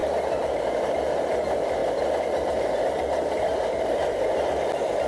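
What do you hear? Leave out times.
MSR DragonFly liquid-fuel (gasoline) stove burning at full flame under a pot, a loud, steady rushing roar with a low, uneven rumble beneath.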